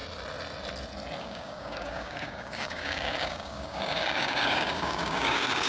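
Child's bicycle with training wheels rolling on asphalt: a steady rolling, gritty noise from the tyres and small training wheels, growing louder in the second half as the bike comes close.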